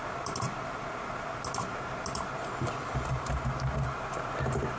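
A few faint, scattered keystrokes on a computer keyboard as a short string of letters is typed, followed by a low rumble in the second half.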